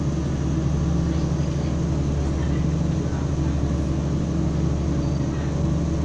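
Boat engine running at a steady cruise, a constant low drone with a deep hum, heard from on board.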